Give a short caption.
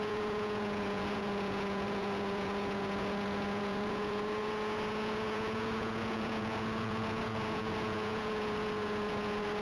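Glow-fuel engine of a Thunder Tiger Raptor RC helicopter running steadily in flight, heard very loud and close from a camera mounted on the helicopter.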